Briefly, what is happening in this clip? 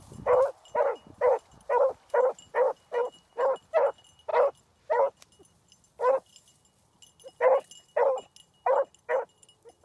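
Beagle baying while trailing a scent through grass.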